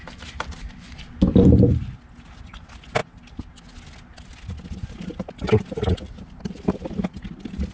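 Workshop handling noises as a carburetor and a screwdriver are worked on a wooden workbench: scattered clicks and knocks, with a dull thump about a second in and a short run of knocks around five to six seconds in.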